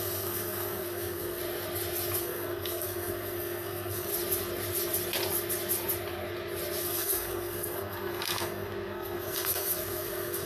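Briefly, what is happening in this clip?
Dry semolina pouring from a plastic packet into a stainless steel bowl.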